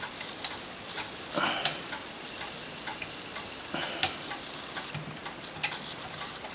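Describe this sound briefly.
Stainless steel Ruger Old Army revolver being worked by hand during reassembly: faint, irregularly spaced light metal clicks and short scrapes as its parts are fitted.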